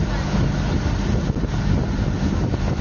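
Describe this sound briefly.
Motorized outrigger boat's engine running steadily underway, a constant low hum, with wind buffeting the microphone and water rushing and splashing at the bow.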